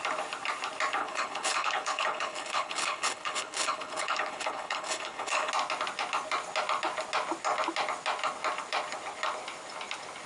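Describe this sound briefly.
Metal handling on a stopped lathe as a copper pipe is released from the tailstock centre and chuck.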